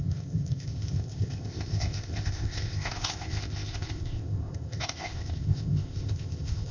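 A hamster nibbling seeds and rustling at its food, heard as faint scattered small crunches and crackles over a steady low rumble.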